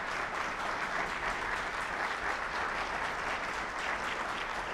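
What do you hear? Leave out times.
Audience applauding: a few scattered claps.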